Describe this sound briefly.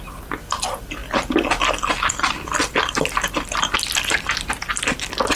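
Close-miked chewing of raw whitebait sashimi with a dressed vegetable salad: wet mouth clicks and crunches.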